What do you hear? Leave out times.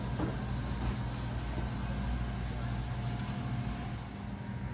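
Steady low hum over a constant background hiss: store refrigeration and ventilation machinery running around an open refrigerated display case.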